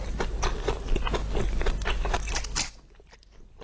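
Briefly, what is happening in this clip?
Close-miked chewing and biting of sauce-coated chicken: a dense run of short mouth clicks that grows louder.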